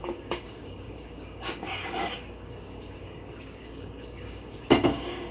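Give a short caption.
Dishes and cutlery being handled: light clicks and a scraping rub.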